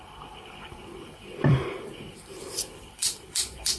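Small plastic syringe being flicked to clear air bubbles from the dose in it: a few faint clicks, then a quick run of sharp clicks in the last second.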